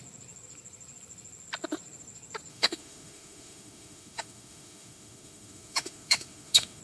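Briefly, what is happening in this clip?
Loud, sharp clicks and snaps in irregular quick clusters, close by, over a steady high-pitched drone.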